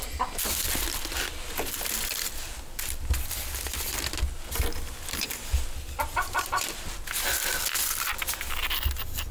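Chickens clucking a few short times, over rustling and handling noise in the straw of a nest box.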